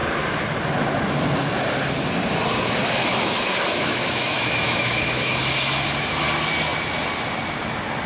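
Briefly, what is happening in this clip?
Jet noise from the Boeing 747-400's four Pratt & Whitney PW4000 engines as it lands: a loud, steady rush with a thin whine and slowly shifting low tones.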